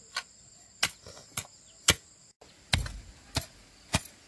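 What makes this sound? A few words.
chopping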